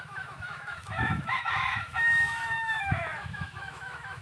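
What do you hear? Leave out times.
Domestic chickens clucking continually.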